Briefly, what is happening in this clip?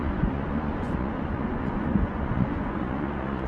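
Steady rumble of road traffic, trucks among it, crossing a highway bridge, with uneven low buffeting of wind on the microphone.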